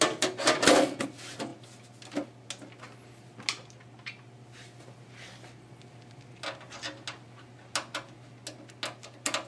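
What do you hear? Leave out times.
Sheet-metal side cover of a desktop PC case being put back on.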